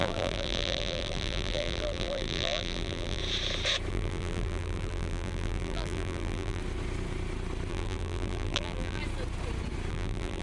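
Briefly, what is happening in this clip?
Steady low rumble aboard a moving sailboat, wind on the microphone over the boat's motor drone, with indistinct voices.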